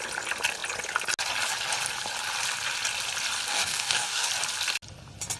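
Eggs sizzling in hot oil in a wok, a steady crackling hiss, while a metal spatula stirs and scrambles them. About five seconds in the sound drops away abruptly and goes much quieter.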